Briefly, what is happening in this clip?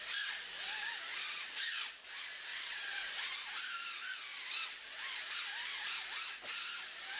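Team Magic E4D electric RC drift car driving and sliding on a concrete floor. Its motor and gears whine, rising and falling in pitch again and again as the throttle is worked. The drivetrain is running on a freshly hand-cut replacement gear.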